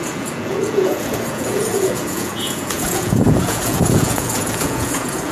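Domestic pigeons cooing, with two louder low calls about three and three and a half seconds in.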